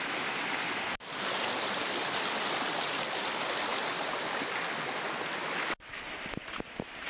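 Shallow stream rushing over rocks, a steady hiss of water that drops out for an instant about a second in. About six seconds in, the sound cuts to a quieter hiss with a run of short, crisp knocks and ticks.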